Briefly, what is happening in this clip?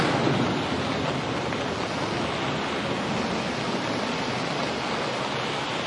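Steady rush of floodwater through an underpass.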